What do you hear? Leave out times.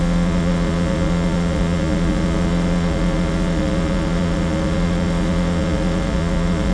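Steady electrical mains hum in the audio feed, a buzzy drone made of many evenly spaced tones, unchanging throughout.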